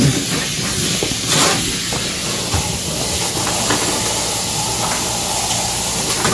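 Steady hiss of water running from a kitchen tap, with banana leaves rustling briefly twice as they are shifted in an aluminium pot.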